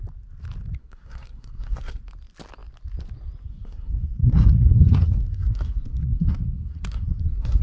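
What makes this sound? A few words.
footsteps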